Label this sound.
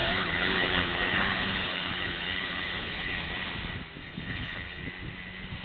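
buggy engine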